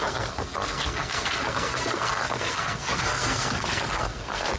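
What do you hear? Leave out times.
Footsteps of a person walking through tall grass and brush, the vegetation swishing against their legs in an uneven rhythm as they carry a canoe over a portage trail.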